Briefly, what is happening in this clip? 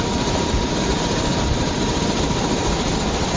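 Helicopter engine and rotor running steadily: a continuous dense rushing noise with a thin high whine over it.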